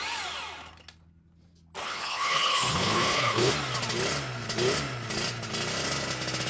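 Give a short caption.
Yamaha TZ350 two-stroke parallel-twin racing engine giving two short bursts.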